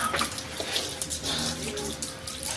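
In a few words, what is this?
garden hose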